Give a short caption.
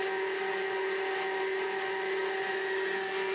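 Micro-hydro cross-flow turbine and its generator running steadily under load, producing power: a constant pitched hum with a steady whine over an even hiss.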